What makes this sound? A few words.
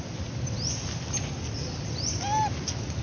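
bird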